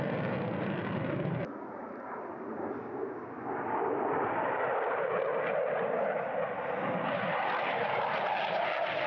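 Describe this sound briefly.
Polish Air Force MiG-29 fighter's twin RD-33 turbofan jet engines, loud and continuous as the jet manoeuvres overhead, its tone slowly sweeping up and down as it passes.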